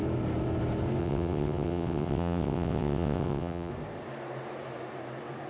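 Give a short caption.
A pack of crate-engine dirt late model race cars running on a dirt oval, their engines rising and falling in pitch as they accelerate out of the turns.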